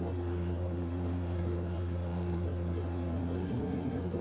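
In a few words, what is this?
turboprop aircraft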